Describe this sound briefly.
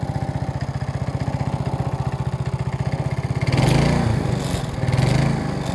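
Briggs & Stratton 3.5 HP single-cylinder four-stroke lawn mower engine running steadily at idle in -15C cold.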